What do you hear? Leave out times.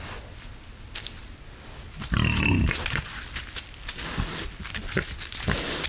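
Wild boars rooting and moving through dry leaf litter close by, with rustling and crackling and a few low grunts.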